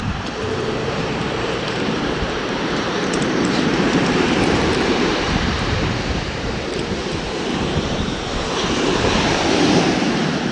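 Wind blowing across the microphone, with the steady wash of breaking surf behind it.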